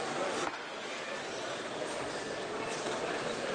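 Crowd chatter in a large hall: many voices talking at once in a steady murmur, with one sharp knock about half a second in.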